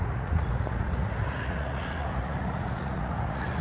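Steady low engine hum from a distant vehicle or aircraft, with a faint knock about half a second in.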